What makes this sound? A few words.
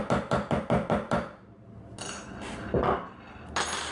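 eyelet setter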